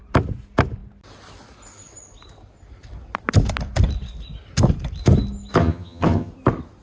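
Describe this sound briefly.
Raw meat being chopped small with a large knife on a wooden stump block.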